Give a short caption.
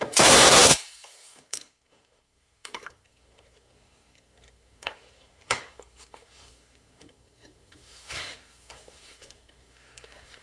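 Power drill run in short bursts, a chamfer bit cutting the edge of a drilled hole before it is tapped for a thread-repair insert.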